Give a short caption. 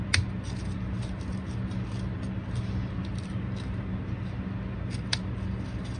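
Scissors snipping through a paper index card in short, irregular cuts.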